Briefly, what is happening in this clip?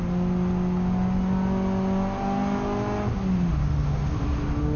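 Peugeot 208 Racing Cup race car's turbocharged four-cylinder engine at racing speed, heard from inside the cabin.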